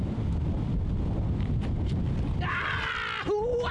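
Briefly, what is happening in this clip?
Wind buffeting the microphone, a loud low rumble.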